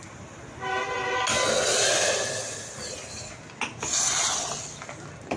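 Metal ladle scraping and stirring inside an aluminium pressure cooker of cooked dal pithi, with sharp metal-on-metal clinks about one, three and a half and five seconds in. A brief steady tone sounds just before the first clink.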